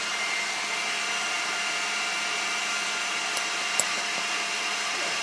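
KitchenAid stand mixer running empty at top speed, a steady motor whir with a constant whine. It is being warmed up so that the grease that has separated in its gearbox works back in. About four seconds in there is one light tap.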